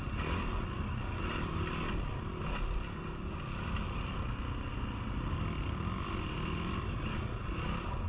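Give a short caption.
Yamaha WR450F dirt bike's single-cylinder four-stroke engine heard from on board while riding, rising and falling in pitch as the throttle is worked, with rumble and scattered knocks from the trail.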